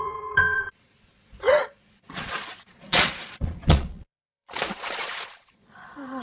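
Handfuls of wrapped candy thrown onto a tile floor, heard as a string of short crashing, scattering bursts with a couple of heavy thuds. Before them the last piano notes ring out, and near the end there is a brief voice.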